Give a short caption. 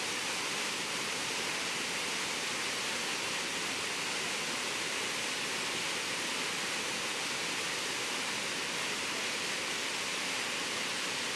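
Lúčky waterfall, a travertine cascade, rushing steadily into its pool in an even, unbroken roar of water.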